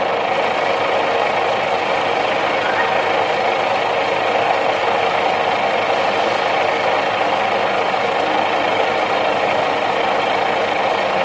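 Steady, even hum and hiss of an aquarium air pump driving an air stone in the water.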